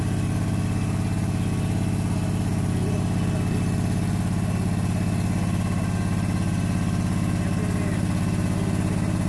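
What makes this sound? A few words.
engine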